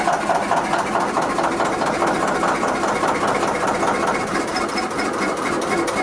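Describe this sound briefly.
Kelvin K2 two-cylinder diesel engine running just after a cold start made with its thermostart.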